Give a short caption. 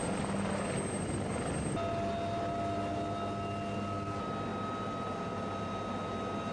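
Helicopter turbine engines running.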